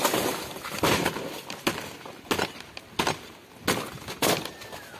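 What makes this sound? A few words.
knife chopping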